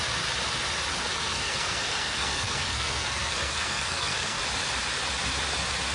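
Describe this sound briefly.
Small waterfall spilling into a pond: a steady rush of falling water.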